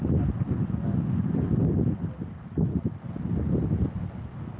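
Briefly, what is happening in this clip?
Wind buffeting the microphone outdoors: an uneven, gusting low rumble.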